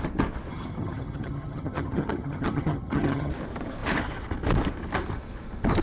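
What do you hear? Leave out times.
Plastic model kit parts being rummaged through and handled close to the microphone: irregular clicks, knocks and rustling.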